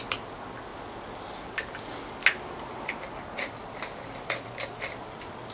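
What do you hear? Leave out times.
Scattered light clicks, taps and small knocks from handling a hard drive and its snap-on plastic mounting rails inside an open desktop PC's metal case.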